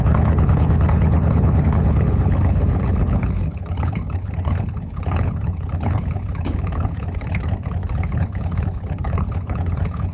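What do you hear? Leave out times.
Ford 302 V8 in an F-150 running on a cold start, heard at the exhaust.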